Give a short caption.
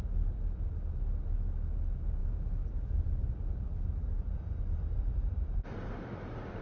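Steady low rumble of a vehicle driving on a snow-covered highway.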